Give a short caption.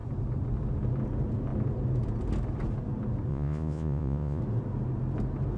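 Hybrid car driving on a road, heard from inside the cabin.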